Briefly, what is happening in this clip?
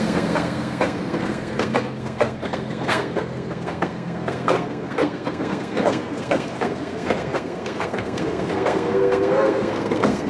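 Steam-hauled passenger train of Southern Railway #154, an 1890 Schenectady steam locomotive, rolling past: a steady rumble with a long run of clicks from wheels over rail joints.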